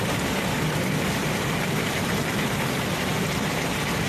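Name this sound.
rain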